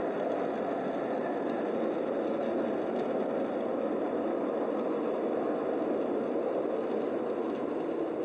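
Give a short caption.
A scratch-built 5-inch gauge ride-on miniature train running along its garden track.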